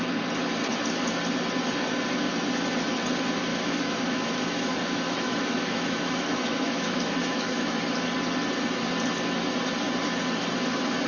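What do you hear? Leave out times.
Touch tank's water pump and circulating water running steadily: an even hum under a wash of moving water, unchanging throughout.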